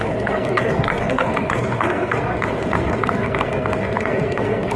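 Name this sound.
horse hoofbeats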